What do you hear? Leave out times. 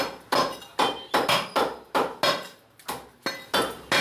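Butcher's cleaver chopping goat meat and bone on a wooden block.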